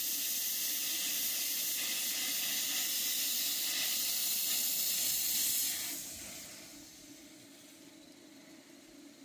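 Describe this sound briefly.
Narrow-gauge steam locomotive hissing loudly as steam vents from around its cylinders.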